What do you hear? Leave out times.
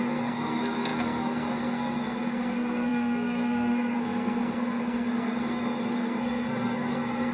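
Ankarsrum mixer running with a steady motor hum as its turning bowl kneads dough against the dough hook and scraper.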